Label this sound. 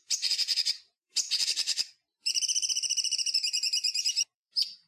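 songbird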